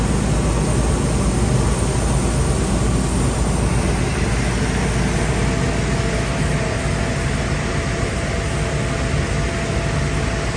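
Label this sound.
factory machinery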